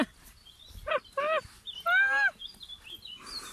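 A woman's short, startled yelps, three quick falling cries, then a longer high-pitched squeal about one and a half seconds in, as a hornet flies at her. Faint bird chirps sound behind.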